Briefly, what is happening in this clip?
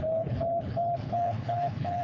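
ASK 21 glider's audio variometer beeping rapidly.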